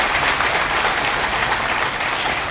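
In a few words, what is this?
applause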